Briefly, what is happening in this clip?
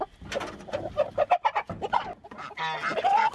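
Chickens squawking and clucking as they are grabbed by hand off the roost and carried, with wings flapping and rustling.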